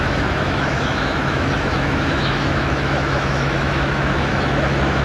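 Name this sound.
ambience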